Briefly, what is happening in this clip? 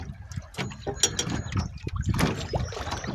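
River water lapping and splashing against the hull of an aluminum canoe as it moves through choppy riffles, in uneven, irregular splashes.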